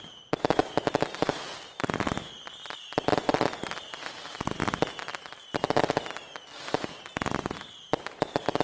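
Fireworks going off in quick succession: whistles sliding down in pitch over a burst of crackling bangs about every second or so. The sound stops abruptly near the end.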